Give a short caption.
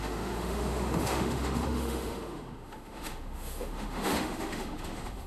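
Mack automated side-loader garbage truck running its engine up to drive the hydraulic arm as it lifts, dumps and sets down a plastic cart, with knocks and clatter from the cart and arm.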